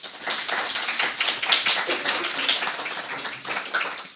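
Audience applauding: many hands clapping in a dense patter that builds up over the first second and dies away near the end.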